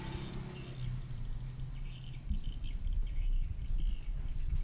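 Low rumble with irregular dull thumps, growing louder in the second half, under faint bird chirps.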